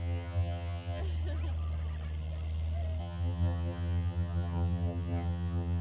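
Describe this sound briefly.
A steady low motor hum, like an engine running, with many children's high voices chattering and calling over it.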